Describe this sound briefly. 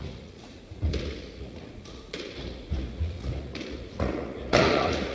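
Squash ball being struck by racquets and hitting the court walls during a rally: a string of sharp, echoing hits.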